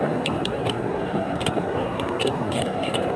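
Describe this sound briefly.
Hands pasting a torn paper page with homemade glue on a hard stone floor.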